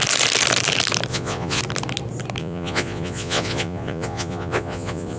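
Clear plastic packaging crinkling as a foam cake squishy is squeezed inside it. The rustle is loudest in the first second, then thins to scattered small crackles.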